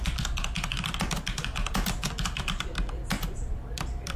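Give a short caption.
Rapid typing on a computer keyboard.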